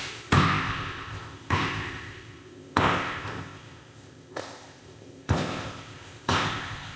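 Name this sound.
basketball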